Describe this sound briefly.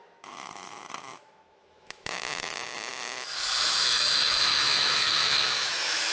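MIG welder tacking steel square-tube legs onto a steel cargo basket.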